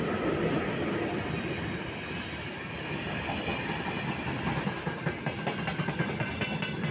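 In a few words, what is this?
freight train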